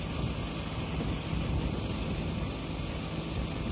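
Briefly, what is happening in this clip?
Steady road-traffic noise of car engines running and cars driving past, over a constant low engine hum.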